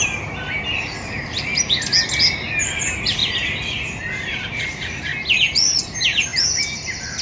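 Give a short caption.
Several songbirds singing at once in a dense chorus of chirps and whistled notes over a faint steady hiss.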